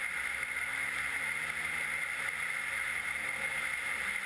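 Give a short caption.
Yamaha WR450F single-cylinder four-stroke enduro motorcycle with an Akrapovič exhaust riding under way.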